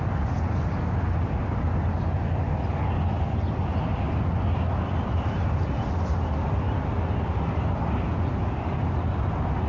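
Steady low outdoor rumble, with faint, short, repeated bird calls in the middle and a single light click.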